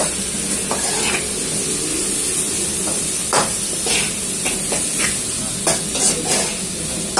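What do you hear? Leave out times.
Chopped onions and green chillies frying in an aluminium kadai over a gas flame.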